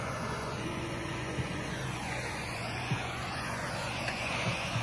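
Handheld propane torch burning with a steady hiss, with a few soft low thumps about every second and a half.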